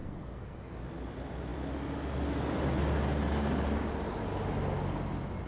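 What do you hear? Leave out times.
A car driving past on the street.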